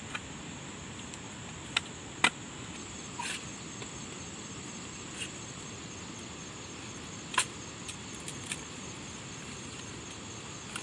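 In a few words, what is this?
knife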